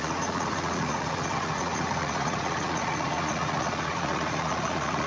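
Swaraj 742 tractor's three-cylinder diesel engine running steadily, powering a rice mill that runs along with it.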